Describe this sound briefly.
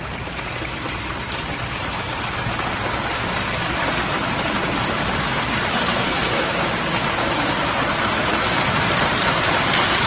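A large choir imitating a rainstorm with their hands and bodies.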